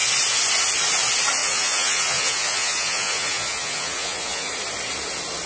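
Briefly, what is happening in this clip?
Hot water poured into a hot skillet of toasted rice, hissing as it hits the pan and boils up in steam; the hiss slowly dies down.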